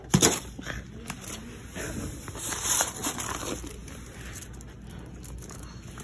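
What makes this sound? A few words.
rustling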